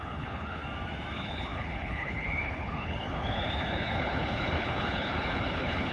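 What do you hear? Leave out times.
The twin Pratt & Whitney Canada PW306D1 turbofans of a Cessna Citation Latitude spooling up to takeoff thrust.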